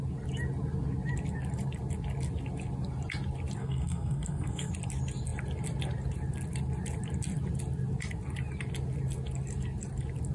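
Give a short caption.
A cat chewing and lapping wet cat food from a plate: faint, irregular wet clicks and smacks over a steady low hum.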